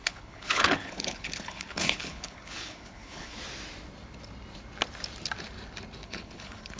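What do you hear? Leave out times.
Irregular knocks, clatters and rustling from a hand-held RC monster truck and its plastic K'nex roller dyno being handled, with no engine running.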